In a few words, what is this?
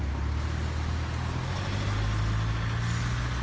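crossing bell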